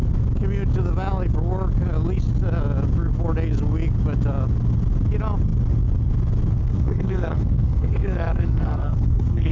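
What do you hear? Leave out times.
Harley-Davidson Dyna Street Bob's Twin Cam 103 V-twin running at a steady cruise at highway speed, a constant low drone mixed with wind rush. A man's voice talks over it for much of the time.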